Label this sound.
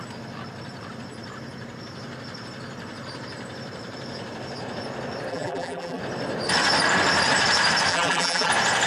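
crawler tractor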